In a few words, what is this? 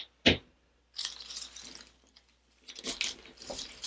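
rustling leaves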